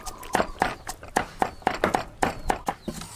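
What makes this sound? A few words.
cleaver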